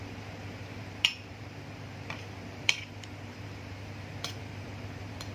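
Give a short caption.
Metal spoon and fork clinking and scraping against a ceramic plate and bowl while eating rice and soup: about a dozen sharp clinks at irregular intervals, four of them louder, over a steady low hum.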